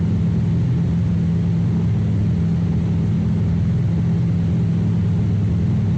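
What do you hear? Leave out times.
Light high-wing airplane's engine and propeller running steadily in level cruise flight: a constant low hum that does not change in pitch or loudness.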